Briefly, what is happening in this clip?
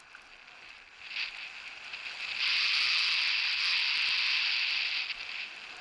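Skis scraping over hard-packed snow as they carve turns down a groomed piste.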